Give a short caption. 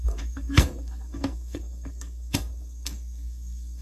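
Sharp metallic clicks and clacks, about a dozen at uneven intervals with a few quick doubles, from the parts of a Smith & Wesson M&P15 Sport II AR-15 rifle being fitted together: the charging handle and bolt carrier sliding home in the upper receiver and the upper closing onto the lower.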